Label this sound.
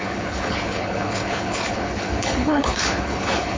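plaster bandage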